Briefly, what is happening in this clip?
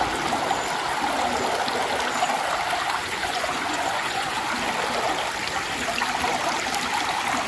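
Shallow woodland river flowing steadily over a stony bed.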